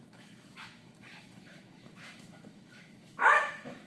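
A five-month-old German Shepherd puppy barking once, loud and short, about three and a half seconds in, after a few soft sounds.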